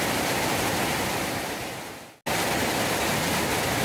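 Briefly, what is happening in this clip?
Steady rushing of water pouring over a small weir into a fast river current.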